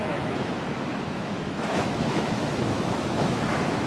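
Ocean surf breaking on a sandy beach: a continuous rush of waves that swells to a louder crash about two seconds in.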